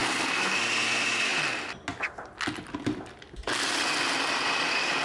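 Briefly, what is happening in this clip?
Ninja Auto-iQ personal blender blending a milkshake. Its motor runs in two spells with a high whine.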